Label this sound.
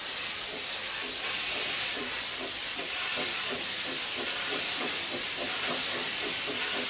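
steam locomotive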